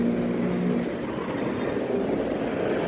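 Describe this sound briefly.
A distant engine droning past.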